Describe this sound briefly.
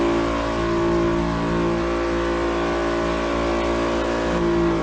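2016 Mustang GT V8 held at high revs during a burnout.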